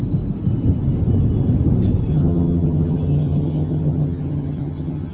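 Rolling thunder: a deep, loud rumble that swells to its loudest one and a half to two and a half seconds in and then dies away.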